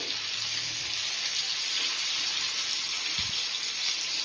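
Rava-coated pomfret slices shallow-frying in oil on a flat iron tawa: a steady, high sizzling hiss as the pieces are turned with tongs, with a brief low thump about three and a half seconds in.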